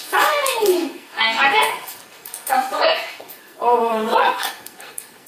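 Small dog giving a run of about five barks and whines, some of them sliding down in pitch.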